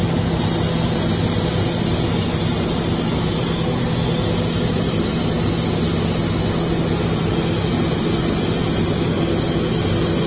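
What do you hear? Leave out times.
Aircraft engine noise heard from inside the cabin of a patrol aircraft in flight: a steady rushing drone with an even low hum, unchanging throughout.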